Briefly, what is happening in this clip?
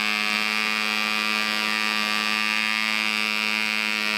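Red Fin .049 model diesel engine, a tiny two-stroke, running at speed with its propeller: a high, steady buzz that holds one pitch without faltering.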